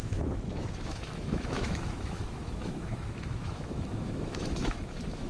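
Wind buffeting the microphone of a mountain biker's camera, with the low rumble of the bike's tyres rolling over a dirt singletrack and scattered clicks and rattles from the bike.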